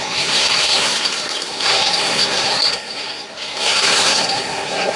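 Hard-shelled clams poured from a plastic colander into a steel wok, clattering against the pan and each other in about three bursts of rattling, with one sharp clack in the middle.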